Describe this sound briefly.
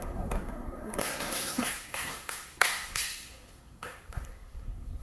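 Skateboard wheels rolling on a smooth concrete floor in long swells of low rumble, with a few sharp clacks from the board.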